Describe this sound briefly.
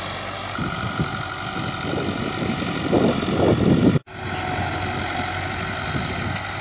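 Diesel engine of a 640 tractor running steadily under load as it pulls a tillage implement across the field. Wind buffets the microphone a few times.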